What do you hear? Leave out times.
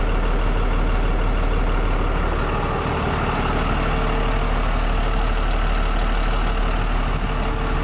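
The truck's 6.7L Cummins ISB inline-six diesel idling steadily, with an even low drone.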